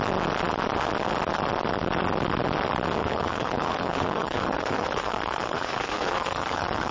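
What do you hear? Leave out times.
Dirt bike engine running at speed along a dirt track, mixed with wind rush on the microphone: a steady, loud, rough noise with no clear pitch and no pauses.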